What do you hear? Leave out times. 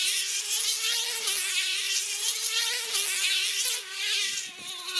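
Small two-stroke model engine of a tether car running flat out as the car laps the track: a loud, high-pitched whine whose pitch wavers slightly.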